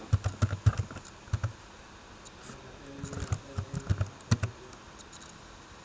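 Computer keyboard being typed: a quick run of key clicks, a few more keystrokes about three and a half to four and a half seconds in, then a pause.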